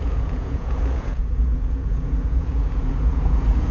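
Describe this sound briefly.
Wind rumbling and buffeting across the microphone of a handlebar-mounted camera while riding along a road, with road noise underneath.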